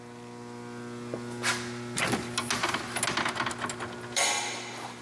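Steady electrical hum. From about one and a half seconds in come a series of light clicks and knocks, with a louder clatter near the end.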